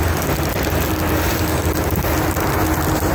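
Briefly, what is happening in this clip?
Snowstorm wind buffeting a phone's microphone: a steady low rumble with a hiss over it.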